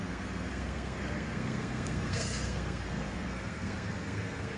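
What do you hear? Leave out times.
Steady low mechanical hum with an even background hiss, like a room fan or air conditioner running.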